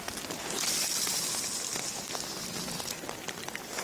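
Light rain pattering on a river surface, many small drop clicks over a faint hiss. About a second in, a stronger high hiss rises suddenly and fades away over the next second or so.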